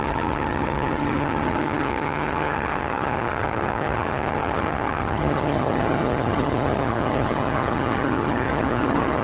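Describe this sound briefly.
Boeing 777 jet engines passing, a steady roar with a whine sliding down in pitch.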